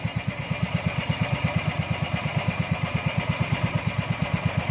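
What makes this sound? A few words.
boat engine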